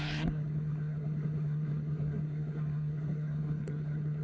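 Steady drone of the TL-3000 Sirius's Rotax 912 flat-four engine and propeller at cruise power, heard inside the cockpit. There is a click about half a second in, after which the high hiss drops away.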